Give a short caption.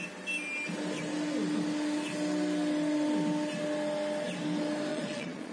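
5.5 kW spindle of a 1325 CNC router engraving a sheet: a steady machine whine, with tones that sweep up and down repeatedly as the head speeds up and slows along its cutting path.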